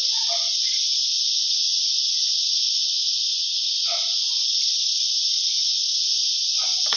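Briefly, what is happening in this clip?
A steady, high-pitched insect chorus from the surrounding trees, with scattered short animal calls over it.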